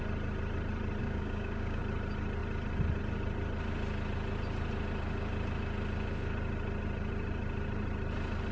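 A campervan's engine idling steadily, heard from inside the vehicle, with one brief low thump about two and a half seconds in.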